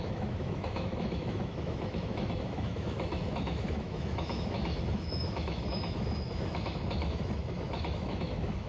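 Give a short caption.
A freight train's wagons rolling past, with a steady rumble and wheels clattering rapidly over the rail joints.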